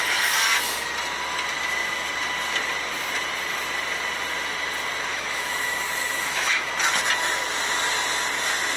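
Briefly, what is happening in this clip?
Grapple truck's hydraulic knuckle-boom loader working with the truck running: a steady high whine over a constant mechanical noise, with scattered clicks and knocks.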